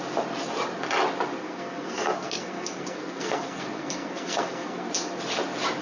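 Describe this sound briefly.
Kitchen knife cutting pineapple into small pieces on a plastic cutting board: irregular knocks of the blade on the board, with clinks as pieces are set onto a plate, over a steady low hum.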